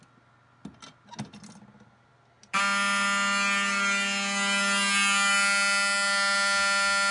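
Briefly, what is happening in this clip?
A few sharp clicks and knocks.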